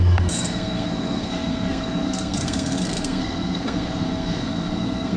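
Power tool running steadily with a whine while a carved wooden tiki is fastened to a post, with rapid clicking about halfway through. It cuts off suddenly near the end.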